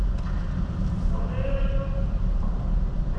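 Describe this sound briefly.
Steady low rumble of a camper van's engine, heard from inside the cab as it creeps onto a ferry's car deck.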